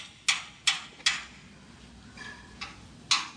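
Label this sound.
hammer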